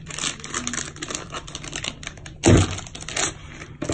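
Plastic packaging crinkling and rustling as a paddle antenna and other parts are handled in a foam-lined cardboard box, with small clicks. About two-thirds of the way through comes one loud, sharp thump, a hard object knocked or set down.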